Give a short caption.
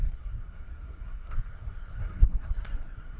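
Wind buffeting an action-camera microphone, a heavy low rumble.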